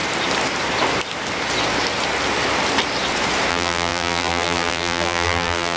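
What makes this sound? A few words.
rain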